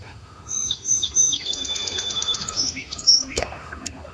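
A songbird singing: a few clear high notes, then a fast, even trill of about ten notes a second and a short warble. Two knocks come near the start and about three and a half seconds in.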